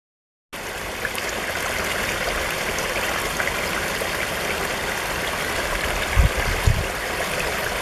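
Small woodland stream running over rocks in a low cascade, a steady rush of water that starts about half a second in. Two brief low thumps come a little past the middle.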